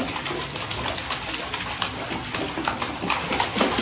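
Water splashing in a small inflatable paddling pool as children slap the surface with their hands: a quick, irregular patter of splashes and droplets.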